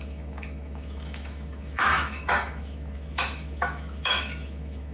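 Tableware clinking: five sharp clinks of metal on dishes with brief ringing, the first and loudest about two seconds in, the rest over the next two seconds.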